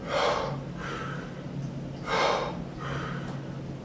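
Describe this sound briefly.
A man's heavy breathing while doing bodyweight squats.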